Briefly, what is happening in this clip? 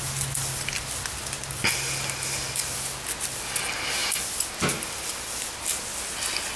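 Light paper rustling and small clicks as a thin paper strip is wound tightly around a pencil and handled.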